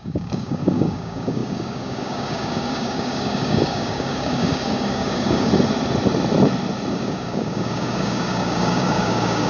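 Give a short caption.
JCB 3DX backhoe loader's four-cylinder diesel engine running steadily under load as the front bucket pushes and levels loose soil, with a few brief drops in level.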